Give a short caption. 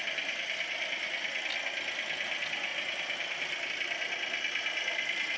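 Recorded diesel engine sound from the sound chip of a gauge 1 Märklin Köf model shunting locomotive, running steadily through the model's small 8-ohm speaker.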